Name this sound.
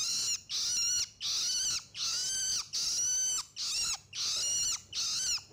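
shrike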